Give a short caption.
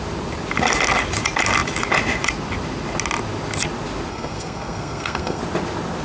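Steady hiss of heavy rain.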